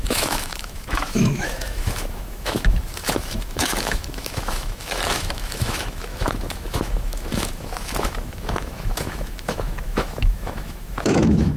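Footsteps crunching over dry leaves and twigs on a forest floor, an irregular run of steps. About two-thirds of the way through there is one louder thud.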